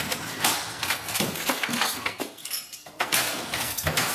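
Rapid, repeated crashing and banging of things being smashed, with glass and bottles clinking among the hits.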